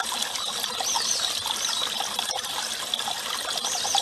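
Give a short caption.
A thin stream of water trickling steadily from a dragon-head spout into a brimming glazed earthenware basin, which overflows into a stone basin below.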